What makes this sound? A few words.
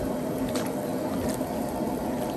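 water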